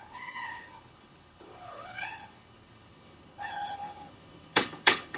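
Domestic cat giving three short, soft meows, the middle one rising in pitch, then four sharp knocks in quick succession near the end.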